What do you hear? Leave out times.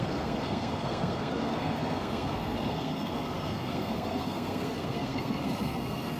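Long container freight train hauled by an EF210 electric locomotive passing close by, its wagons' wheels rumbling steadily on the rails.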